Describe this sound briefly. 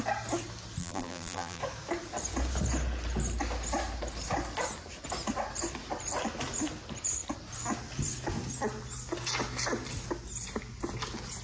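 Newborn XL American Bully puppy suckling from a baby bottle: rapid wet smacking and clicking at the nipple, with occasional puppy whimpers.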